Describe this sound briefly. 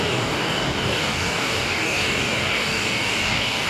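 Steady mechanical running noise from a CNC oscillating knife cutting machine.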